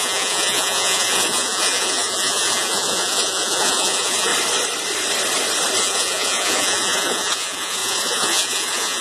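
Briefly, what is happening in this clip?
Steady rush of floodwater running along a flooded street gutter.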